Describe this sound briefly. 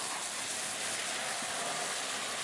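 BMW M3 sliding across a wet, sprinkler-soaked skid pan: a steady hiss of tyres and spray on standing water, swelling slightly, with the engine faintly underneath.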